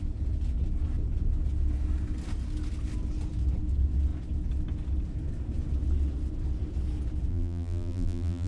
Clermont-Ferrand, France - Clermont-Ferrand station
Taking the train in the Clermont-Ferrand station, on a quiet thuesday morning.
2 May, ~08:00